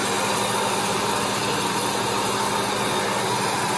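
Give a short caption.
Electric popcorn maker running with a steady whir.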